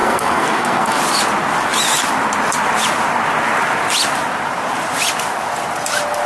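Steady traffic noise from a busy road, with scattered sharp clicks and rustles of a tent and its poles being handled close by.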